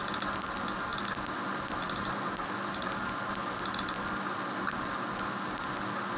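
Computer mouse clicking: scattered small clicks, some in quick pairs and groups, over a steady microphone hiss.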